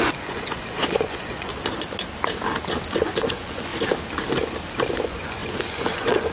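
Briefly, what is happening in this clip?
Wood campfire embers crackling, with faint, irregular small pops and snaps.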